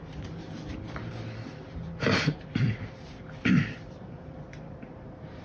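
A person clearing their throat and coughing: two loud coughs about a second and a half apart, with a smaller one just after the first.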